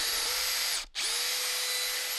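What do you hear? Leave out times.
DeWalt cordless drill with a twist bit boring into a block of wood.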